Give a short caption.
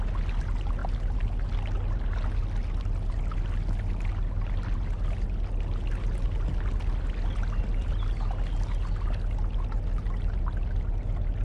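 Double-bladed kayak paddle splashing and dripping as it dips in and out on alternate sides, with water trickling along the hull of an Itiwit X500 inflatable kayak. A steady low rumble runs underneath.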